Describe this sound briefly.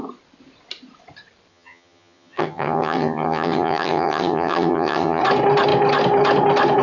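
Sewing machine stitching a zipper into a pair of pants.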